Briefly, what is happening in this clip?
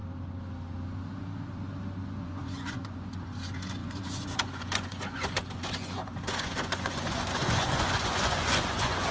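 Komatsu hydraulic excavator's diesel engine running steadily while its bucket crushes and tears apart a wood-frame building.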